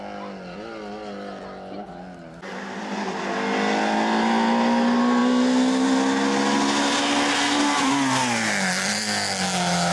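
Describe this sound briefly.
Nissan Group A hill-climb car's engine at full throttle, revs climbing and dropping back with each gear change.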